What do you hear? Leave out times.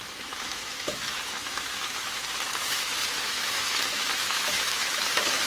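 Ramen noodles, shredded cabbage and carrots sizzling in a skillet as they are stir-fried and tossed with a wooden spatula, with a few soft scrapes of the spatula. The sizzle grows gradually louder.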